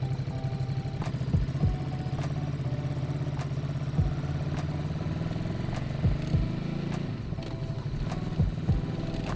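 Ducati SuperSport 950S's 937 cc L-twin engine idling steadily at low revs, with a few short sharp knocks over it.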